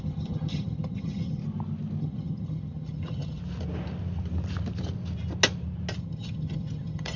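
Hammer blows on a steel sand-casting moulding flask, knocking the mould open: light scattered knocks and one sharp, loud metal strike about five seconds in, over a steady low machine hum.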